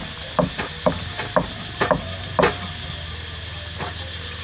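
Kitchen knife cutting the eyes out of a peeled pineapple: about nine sharp, crisp knocks of the blade in quick succession in the first two and a half seconds, then a quiet stretch with one faint tap.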